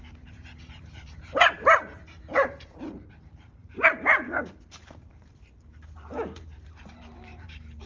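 Miniature Schnauzer puppies barking: short, high-pitched yapping barks in two quick bursts of three or four, then a single bark about halfway through.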